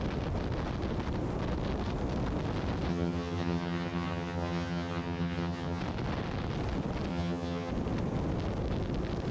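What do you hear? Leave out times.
Heavy wind noise on the microphone from riding at speed, over a Kawasaki Ninja ZX-10R's inline-four engine running at an even pitch with no sharp revs.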